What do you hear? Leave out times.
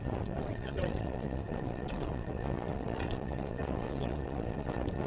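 Bike-share bicycle rolling along a paved trail, with wind buffeting the camera's microphone and a few sharp clicks and rattles from the bike.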